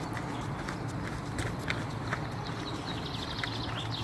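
Footsteps on a gravel forest path at a walking pace, a couple of steps a second, over a steady low rumble, with a quick run of high ticks near the end.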